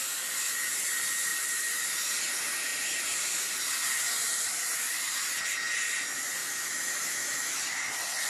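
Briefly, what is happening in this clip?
Handheld hair dryer running steadily: a constant rushing blow of air with a thin, steady high whine over it.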